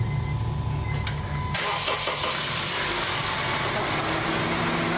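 Honda CR-V 2.4-litre four-cylinder engine being started: it catches less than two seconds in with a sudden rush of noise, then settles into a steady idle. The engine mount has just been shimmed with washers so its bracket no longer knocks on the worn mount, and it runs without vibration.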